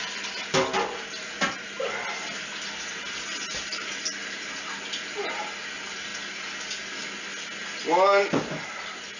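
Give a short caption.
Kitchen tap running into the sink while glass jars are rinsed, with frequent short clinks and knocks of glass against the sink and other jars.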